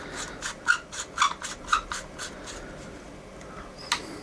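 LED bulb's metal screw base being turned by hand into a plastic lamp socket: a run of short scraping clicks, about four a second, then a single click about four seconds in.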